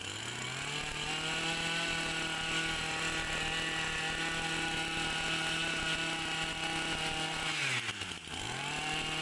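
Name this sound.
brush cutter engine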